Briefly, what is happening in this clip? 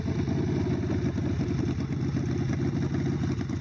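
Custom chopper's 100-cubic-inch El Bruto air-cooled V-twin running at a steady idle.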